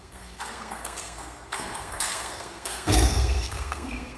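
Table-tennis rally: the ball clicks sharply off the rubbers and the table, stroke after stroke, with a heavier thump about two and a half seconds in.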